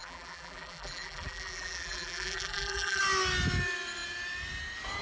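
Electric motor of a T-50 radio-controlled model jet whining in a low pass at near full throttle: the whine grows louder, then drops in pitch as the plane goes by about three to four seconds in.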